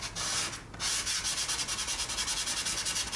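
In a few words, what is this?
chalk pastel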